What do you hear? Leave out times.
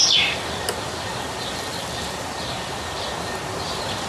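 A single sharp click.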